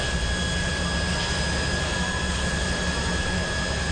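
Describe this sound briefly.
Steady, loud machine drone with a constant high-pitched whine above it, from running equipment around an elevator controller cabinet.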